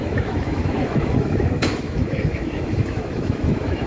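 Wind buffeting the microphone, a gusty low rumble. A single sharp click comes a little under halfway through.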